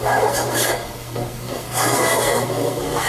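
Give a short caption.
Hand plane shaving split bamboo (cane) strips held in a steel planing form.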